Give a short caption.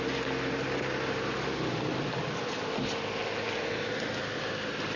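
Jeep Wrangler engine running steadily at low revs while crawling up a steep rock climb, with a few short knocks.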